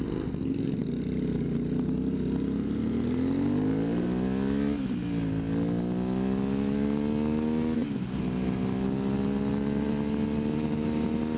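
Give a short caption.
Motorcycle engine heard from on the bike.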